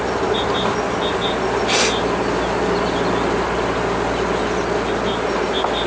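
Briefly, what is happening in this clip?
Steady buzzing hum of honeybees on the exposed frames of an open hive.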